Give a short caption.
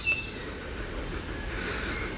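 Several wild birds singing and chirping in woodland, many short rising and falling calls overlapping.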